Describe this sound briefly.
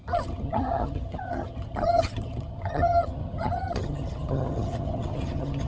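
A 17-year-old Shih Tzu barking inside a car.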